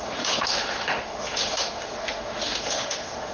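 Metal tongs clinking against a steel frying pan of mussels, and the pan knocking on a larger pot as the mussels are tipped in: a run of sharp metallic clinks, the loudest at the start, then sparser and fainter.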